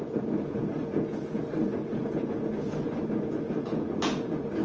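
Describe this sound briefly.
Electric potter's wheel running steadily with a motor hum, while a wet sponge rubs against the spinning clay mug.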